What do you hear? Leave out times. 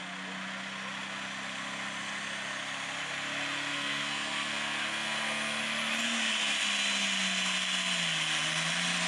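Turbocharged diesel engine of an International Light Pro Stock pulling tractor running at full throttle under the load of the weight-transfer sled.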